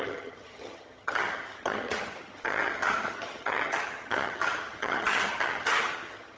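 Table tennis rally: a celluloid ball clicking off paddles and bouncing on the table in quick alternation, about two sharp hits a second starting about half a second in, each ringing briefly in the large hall.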